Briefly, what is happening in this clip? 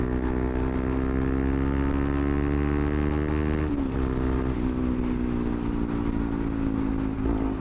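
Bajaj Pulsar NS200's single-cylinder engine running through a replica Akrapovič full exhaust system, heard from the rider's seat.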